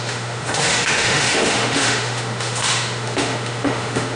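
Packing tape being torn and peeled off a cardboard box: a run of loud tearing rips starting about a second in, then a few shorter sharp crackles.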